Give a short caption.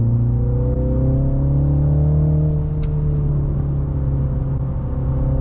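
Mini Countryman John Cooper Works' two-litre four-cylinder engine pulling in sport mode, heard from inside the cabin along with road noise.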